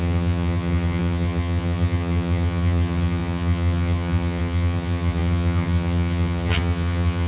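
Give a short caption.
Road traffic passing close by on a highway.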